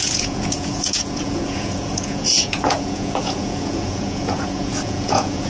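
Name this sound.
seasoning sachet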